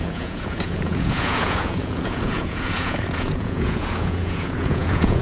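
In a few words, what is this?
skiing wind noise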